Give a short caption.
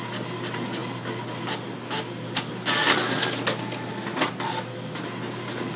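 HP inkjet printer printing, a steady mechanical run with faint regular ticks, while a cat paws at the sheets coming out.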